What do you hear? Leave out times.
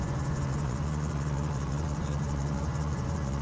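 Schweizer 269C-1 helicopter's four-cylinder Lycoming piston engine and rotor system running steadily.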